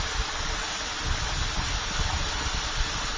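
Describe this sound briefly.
Waterfall of about 20 metres pouring onto rocks, a steady rush with a low, uneven rumble underneath.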